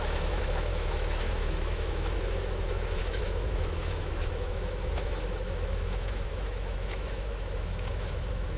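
Mitsubishi Canter light truck's diesel engine pulling away with a load of sand, its low rumble slowly fading as it drives off. A steady high insect buzz runs behind it.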